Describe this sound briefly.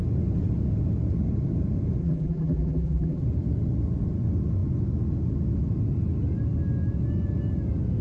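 Cabin sound of a Boeing 767-300 on its takeoff run and climb-out: a loud, steady jet-engine rumble at takeoff power.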